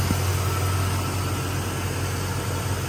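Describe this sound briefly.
A 2002 Chevrolet Silverado's 5.3-litre Vortec V8 idling steadily while it warms up after a cold start, heard close over the open engine bay.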